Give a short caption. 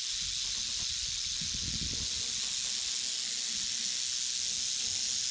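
Timber rattlesnake rattling in a steady, high buzz, the defensive warning of a snake agitated at being handled. A few low rustles and knocks come from the handling.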